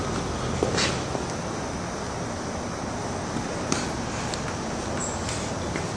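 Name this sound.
scissors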